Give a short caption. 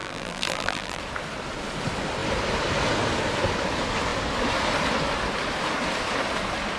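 Shallow sea water splashing and sloshing around a fisherman wading out to his cast net, with wind on the microphone.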